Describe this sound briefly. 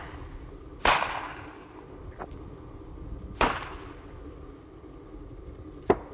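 Shotgun shots.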